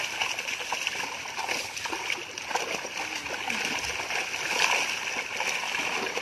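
Pond water splashing and trickling steadily off a wet cast net as it is held up and worked over the water.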